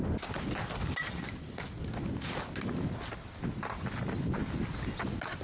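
Wind rumbling on the camera microphone during the first half-second and again at the very end, with scattered short sharp clicks and knocks between, among them a softball smacking into a fielder's glove about half a second in.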